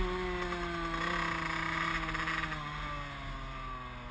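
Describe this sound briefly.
Yamaha YZ125's two-stroke single-cylinder engine.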